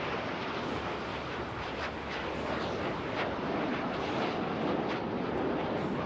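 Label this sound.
jet aircraft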